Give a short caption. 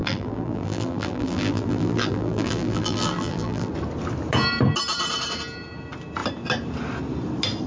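Hand tools knocking at a concrete block wall.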